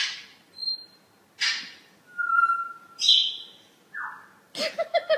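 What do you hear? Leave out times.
Amazon parrot calling: clear whistles broken by several short, harsh squawks.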